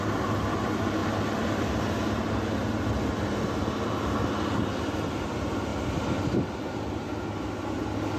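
New Holland CX6080 combine harvester, with its 6.7-litre six-cylinder NEF engine, running steadily while harvesting corn: a loud, even drone of engine and threshing machinery with a constant low hum. It cuts off suddenly near the end.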